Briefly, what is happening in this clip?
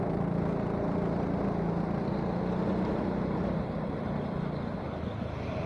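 Go-kart engine heard from on board during a race, its note rising and falling again and again as the kart accelerates out of corners and lifts into them.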